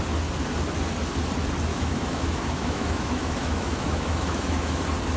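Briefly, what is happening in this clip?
Harvested olives pouring steadily into a steel reception hopper, a continuous rain-like rush, over the low, steady hum of olive-mill machinery.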